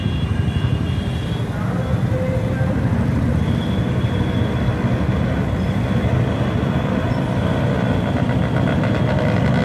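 Street traffic: motorcycles, scooters and cars passing along a wide city road, a steady rumble of engines and tyres.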